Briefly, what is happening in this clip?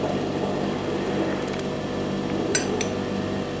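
Knife and fork on a plate.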